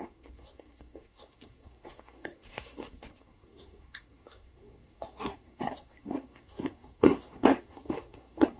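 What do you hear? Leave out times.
Close-miked chewing of dry mountain clay chunks mixed with clay paste.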